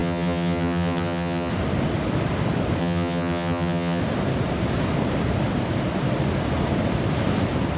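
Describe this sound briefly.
Steady rushing of a whitewater river rapid: a constant, even wash of churning water with no let-up.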